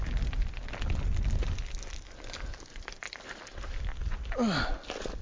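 Boots crunching and sliding on a steep slope of loose, stony glacial till, with gravel and small stones clicking and rattling over a low rumble. The crunching eases in the middle and picks up again. A short sigh with falling pitch comes about four and a half seconds in.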